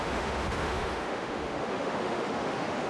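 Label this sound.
ocean waves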